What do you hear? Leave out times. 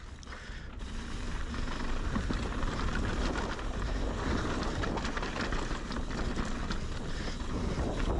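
Wind buffeting the action camera's microphone as a mountain bike rolls downhill on dry dirt and rock, with a steady rumble from the tyres and frequent small rattles and knocks from the bike.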